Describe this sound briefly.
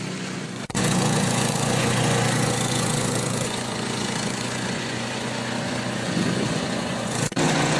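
Gas snowblower engines running while they throw snow, heard across several short clips with abrupt cuts between them.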